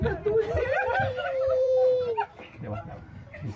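A dog howling in one long held note over excited voices, the howl ending a little past halfway.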